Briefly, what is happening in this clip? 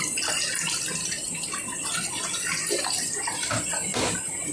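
Water running into the detergent drawer of a Candy Grand'O Vita front-loading washing machine as it fills for a rinse.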